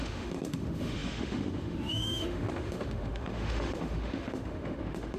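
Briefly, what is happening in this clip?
Aerial fireworks bursting overhead, a string of sharp bangs at irregular intervals over a low rumble.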